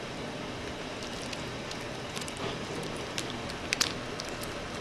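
Large pan of tteokbokki in thick red chili sauce simmering: a steady bubbling hiss with scattered sharp pops and clicks, a couple of louder ones a little past the middle.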